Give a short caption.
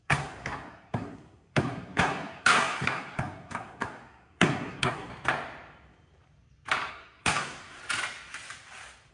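Soil being pounded with a round hand tool in a shallow steel tray.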